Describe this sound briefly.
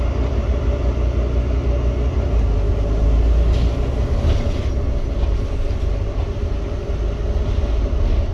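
Volvo B9TL Wright Gemini double-decker bus on the move, heard from the upper deck.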